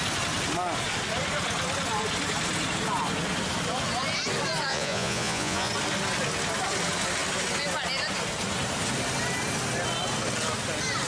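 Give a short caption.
Steady street traffic noise with the voices of a crowd talking over it.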